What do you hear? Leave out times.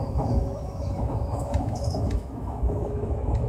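Passenger train running, heard from inside the carriage.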